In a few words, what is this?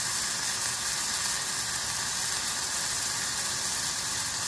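hand flare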